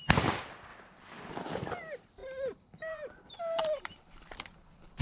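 Two shotgun blasts, one just after the start and one near the end. Between them a hunting dog whines in about six short cries that rise and fall in pitch.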